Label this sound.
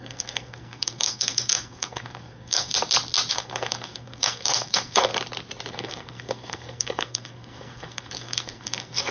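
plastic bag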